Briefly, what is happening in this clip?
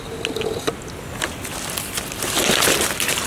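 Sticks and twigs clicking and rattling against each other in shallow water.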